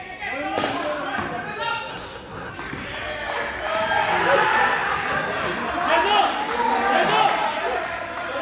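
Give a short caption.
Players calling and shouting to each other in a large echoing hall during an indoor cricket match, with several sharp knocks and thuds of the ball off the bat, the floor and the netting.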